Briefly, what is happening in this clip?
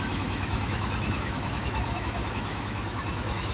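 Mini tractor's engine running with a rapid, knocking beat as the tractor drives off, gradually growing fainter.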